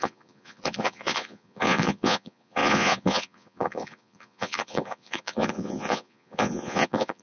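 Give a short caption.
A hand tool working the edge of a piece of leather in many short, irregular scraping strokes, with a couple of brief pauses.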